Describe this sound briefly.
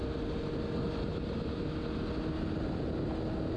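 A steady mechanical hum holding one unchanging pitch, with wind rushing over the microphone.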